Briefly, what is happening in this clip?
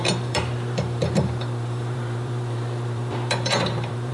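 Small metal clicks and scrapes in several short clusters as a bolt, washers and nut are fitted by hand to a steel nerf-bar mounting bracket, over a steady low hum.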